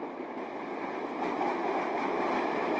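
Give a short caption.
A loaded freight train of open wagons, hauled by a PKP class EU07 electric locomotive, running past on the station track: a steady noise of wheels on rails.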